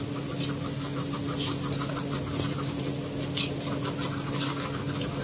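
Guinea pigs chewing raw pumpkin and cabbage: a fast run of small crunching clicks over a steady low hum.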